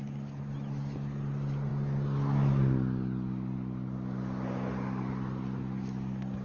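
A passing engine: a steady hum that grows louder to a peak about two and a half seconds in, then drops slightly in pitch as it goes by and carries on more softly.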